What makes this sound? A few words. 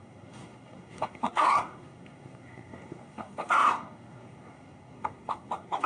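chicken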